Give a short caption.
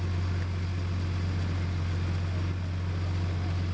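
Self-propelled peanut harvester at work: its engine runs at a steady speed with a constant low hum, over the steady noise of the machinery.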